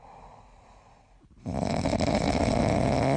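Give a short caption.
Sleeping puppy snoring.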